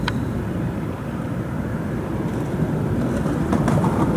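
Steady low outdoor rumble, with a few light clicks near the end.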